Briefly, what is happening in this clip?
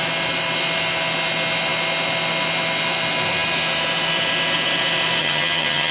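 Heat gun running steadily, a constant motor hum and whine over a rush of blown air, shrinking heat-shrink tubing onto a braided-hose fitting.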